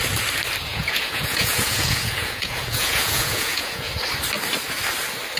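Footsteps of someone walking on a snow-covered road, with low thumps in step and a few sharp ticks about a second apart.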